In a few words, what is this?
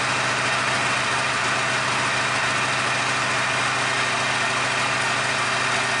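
motorcycle engine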